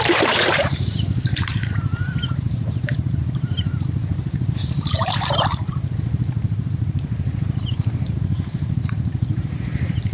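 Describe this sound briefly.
Fine monofilament gill net hauled by hand out of still water, water splashing and trickling off the mesh in several separate spurts.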